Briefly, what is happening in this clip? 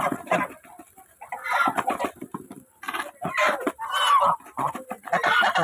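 A flock of domestic geese calling while they feed, with short calls and honks coming irregularly and overlapping.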